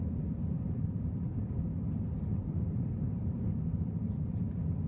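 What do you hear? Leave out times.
Cabin noise inside an Airbus A321-231 climbing out after takeoff: a loud, steady low rumble of airflow and its IAE V2500 turbofan engines, with faint steady hums above it.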